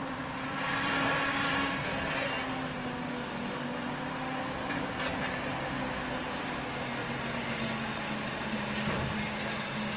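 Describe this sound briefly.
The Silver Spade, a Marion 5760 electric stripping shovel, running with a steady machinery hum whose pitch drifts slightly as it works.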